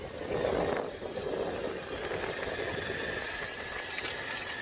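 Bajaj Pulsar 150 BS6's fuel-injected 150 cc single-cylinder engine running as the motorcycle is ridden along a road, mixed with wind and road rush. It is loudest from about half a second to one and a half seconds in, then steady.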